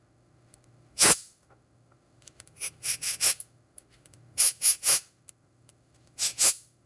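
Short blasts of compressed air from a blow gun's brass nozzle pressed into the passages of a small-engine carburetor body, hissing in quick groups: one puff, then about four, three and two. The air is blowing carb cleaner and debris out of the jets and passages to clear them.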